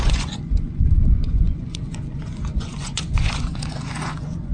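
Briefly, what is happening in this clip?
A barramundi being fought, landed and handled in a small boat.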